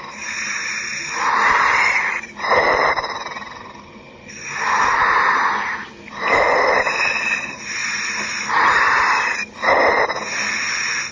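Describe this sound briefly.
A surface-supplied diver breathing through his helmet's demand valve, heard over the diving communications.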